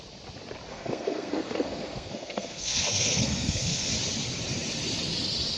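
Sea waves surging and washing in, with wind on the microphone. A louder hissing wash sets in about two and a half seconds in and eases off near the end.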